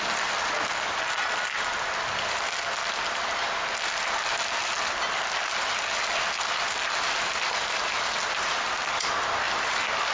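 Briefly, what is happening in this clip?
Wire whisk stirring flour and milk into a sticky dough in a glass bowl: a steady soft, wet crackle with a few light clicks of the wires against the glass.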